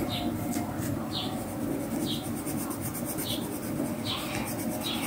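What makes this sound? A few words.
pencil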